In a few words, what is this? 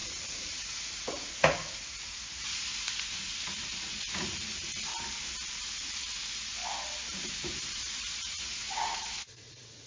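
frying pan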